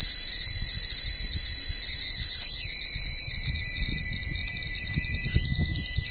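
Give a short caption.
Spark gap of a homemade high-voltage coil circuit firing continuously: a steady hissing sizzle with a high-pitched whine running under it.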